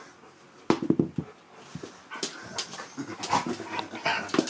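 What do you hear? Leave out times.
Husky vocalising in a run of short, irregular grumbles and whines, 'telling off' its owner.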